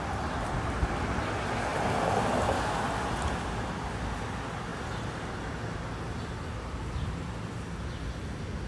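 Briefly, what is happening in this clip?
Steady low rumble and hiss of wind on the microphone.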